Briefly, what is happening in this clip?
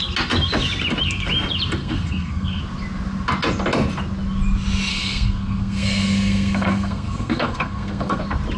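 Hand tools working the headlight assembly's mounting screws: intermittent ratchet clicks and metal clinks.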